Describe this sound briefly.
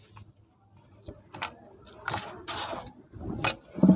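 Handfuls of dry, crumbly cement scooped up and dropped back onto a heap in a basin, falling in several short rushes.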